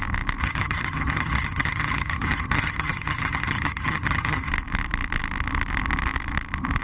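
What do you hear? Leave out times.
Steady rumble of wind and road vibration picked up by a GoPro Hero mounted on a moving road bicycle's handlebars. It is loudest in the low rumble and does not let up.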